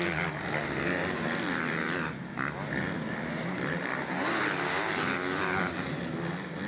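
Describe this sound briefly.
Several motocross bikes racing past, their engines revving up and down over one another as the riders power through a dirt corner.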